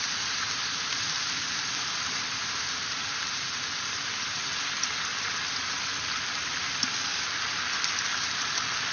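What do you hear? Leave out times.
Stir-fry sizzling in a frying pan.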